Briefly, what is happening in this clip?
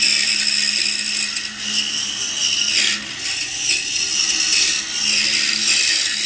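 Pegas scroll saw running with its fine blade cutting through a block of wood.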